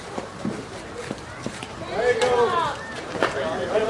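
Distant players' voices calling out across a softball field, starting about halfway through, after a few faint clicks in the first half.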